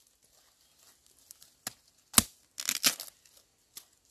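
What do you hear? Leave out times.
Bamboo shoots being snapped off and handled.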